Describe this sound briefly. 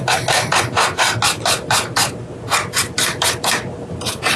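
Stiff paintbrush dry-brushing a scale model engine.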